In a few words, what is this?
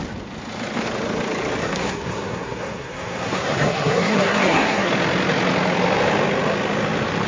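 SUV engine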